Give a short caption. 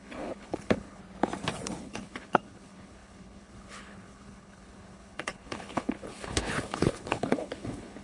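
Handling noise.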